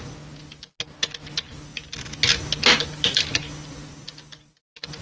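Typing on a computer keyboard: quick, irregular keystroke clicks as an email address is entered, with a brief pause near the end.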